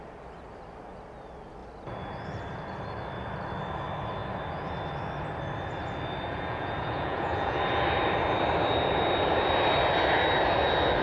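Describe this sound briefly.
McDonnell Douglas KC-10 Extender's three General Electric CF6 turbofans on landing approach, growing louder as the tanker closes in. A high whine rides over the engine noise and drops in pitch as the aircraft passes overhead. Before that.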